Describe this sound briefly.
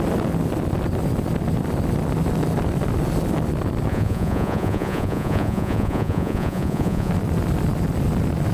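DJI Phantom quadcopter's four electric motors and propellers buzzing steadily, picked up by the GoPro riding on the drone, with a low hum that grows stronger at times. Wind rushes over the microphone throughout.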